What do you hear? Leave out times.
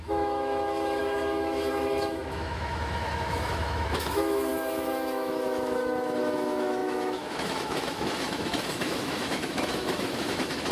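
Canadian Pacific freight train passing.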